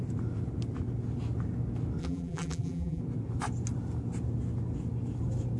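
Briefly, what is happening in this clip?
Newborn pit bull puppies nursing and squirming against their mother: soft rustling and scattered small clicks over a steady low hum.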